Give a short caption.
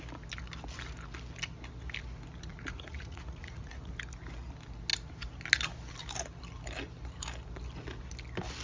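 Close-up crunching and chewing of potato chips.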